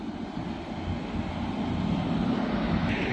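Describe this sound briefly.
Low, steady rumble of a very large LPG gas carrier (VLGC) passing close by, growing louder as the ship comes nearer.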